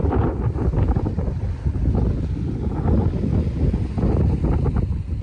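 Strong wind buffeting the microphone in gusts, over the rush of water and waves around a small sailboat under way.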